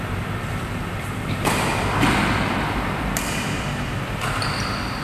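Badminton rackets striking the shuttlecock in a doubles rally: three sharp hits roughly two seconds apart, each ringing briefly in the hall.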